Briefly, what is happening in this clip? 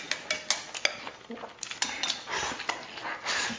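Wooden chopsticks clicking and scraping against a ceramic bowl as a man eats rice and stewed beef in big mouthfuls, with close-up chewing and mouth sounds.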